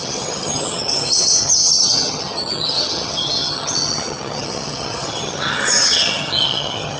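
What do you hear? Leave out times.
Small songbirds singing.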